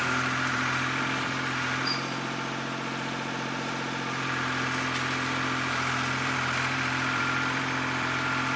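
Tractor diesel engine running steadily, with no change in speed.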